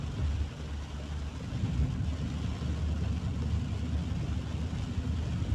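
Inside a car driving through torrential rain: steady engine and tyre rumble on the wet road, with rain hissing on the roof and windscreen.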